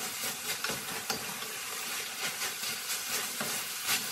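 Ground beef with diced potatoes, carrots and tomato paste sizzling steadily in a stainless steel pan as it is stirred with a wooden spoon, with faint scrapes and taps of the spoon against the pan.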